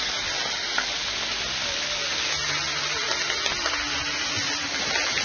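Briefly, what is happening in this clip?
Thin chicken fillet sizzling on a hot electric grill plate.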